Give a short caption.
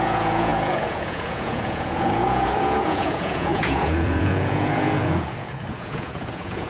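Aluminium jon boat running over choppy water: a dense rattle of rapid slaps and knocks with rushing wind noise.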